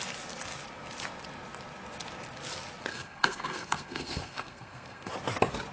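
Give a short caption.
Paper and cardboard being handled: scattered light rustles and taps as printed leaflets and the open box are moved about.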